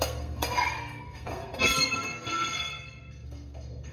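Metal parts of a spot welding machine being handled. A few light clicks, then about two seconds in a metallic clank that rings on briefly with several clear tones, over a steady low electrical hum.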